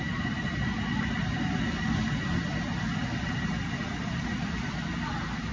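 Steady low mechanical rumble with a faint constant high whine, the engine-like background hum of a commuter rail station.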